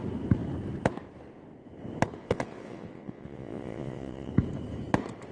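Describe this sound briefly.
Aerial fireworks display: shells bursting as a rapid, irregular series of sharp bangs over a continuous rolling rumble.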